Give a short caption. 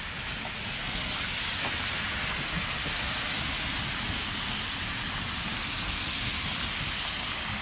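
Downtown traffic on wet, slushy streets: a steady hiss of tyres on wet pavement that swells several times as cars pass.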